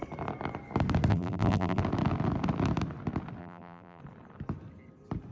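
Aerial fireworks bursting: about a second in, a dense, rapid crackle of many sharp cracks over low booming runs for about two seconds, then fades to a few scattered single bangs.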